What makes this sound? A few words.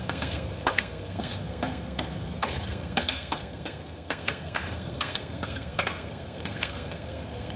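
frying food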